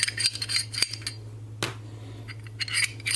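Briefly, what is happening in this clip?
Small metal parts and a hand tool clicking, clinking and scraping as a Glock slide's rear cover plate is taken off and a custom slide plate fitted.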